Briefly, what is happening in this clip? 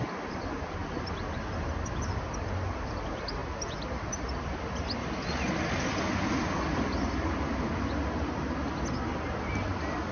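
Outdoor background noise.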